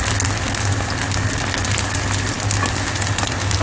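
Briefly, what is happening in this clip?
Hot oil sizzling faintly around briouats, thin warqa-pastry triangles shallow-frying in a pan: a steady soft hiss with frequent small crackles.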